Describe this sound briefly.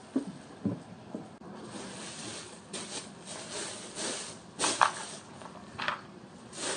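Thin plastic bag rustling and crinkling in bursts as it is handled, with a few short knocks.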